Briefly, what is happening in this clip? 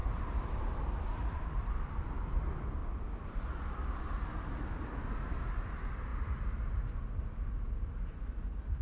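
Departing jet airliner's engines roaring, with a deep rumble, as it passes.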